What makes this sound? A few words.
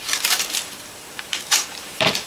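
masking tape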